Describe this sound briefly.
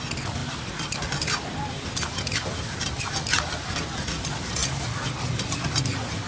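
Chicken frying in a steel karahi wok over a gas burner, with a metal spatula clanking and scraping against the pan as the pieces are stirred and turned.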